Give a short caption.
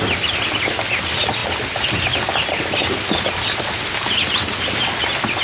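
A flock of ducklings peeping nonstop, many short high chirps overlapping, with scattered soft taps beneath.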